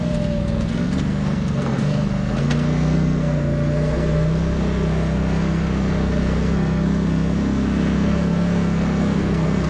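Side-by-side UTV engine running while driving over a dirt trail, with wind and tyre noise; the engine note dips and climbs again about one and a half seconds in, then holds steady, with a few light rattles.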